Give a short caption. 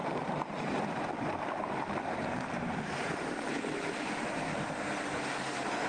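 Automatic tunnel car wash heard from inside the car: cloth brushes and water spray washing over the windshield and body, a loud, steady rush of noise.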